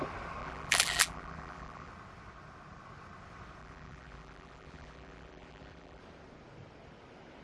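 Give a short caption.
Express electric train passing through the station.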